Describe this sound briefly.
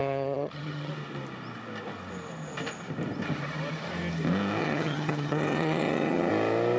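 Subaru Impreza rally car's turbocharged flat-four engine driven hard on a stage, its pitch climbing and dropping over and over as the driver accelerates, shifts and lifts for corners, over several passes.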